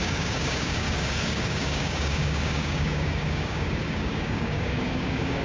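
Steady low background rumble with a hiss, even throughout and with no distinct events, like distant traffic or machinery.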